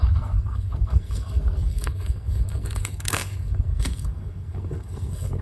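Green pine needles being snapped and torn by hand and fed into a small wood fire: scattered sharp crackles and snaps, the loudest about three seconds in, over a steady low rumble.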